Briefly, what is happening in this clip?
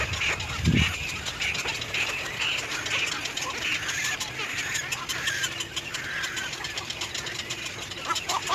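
Black-crowned night herons calling: many harsh, duck-like squawks overlapping.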